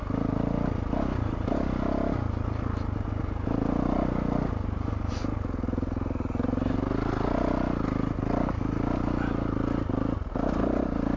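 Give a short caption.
2022 Yamaha YZ450F's 450cc single-cylinder four-stroke engine, heard on board, revving up and down with the throttle as the dirt bike rides a rough trail. Brief knocks and clatter come in over the bumps.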